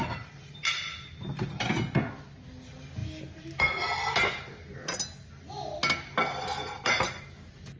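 White ceramic dinner plates being set down on a countertop and knocking against each other: a string of sharp clinks and knocks, the loudest around three and a half seconds in.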